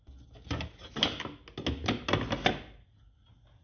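Irregular clicks and knocks of hand tools and parts being handled in a car's engine bay, stopping about three seconds in.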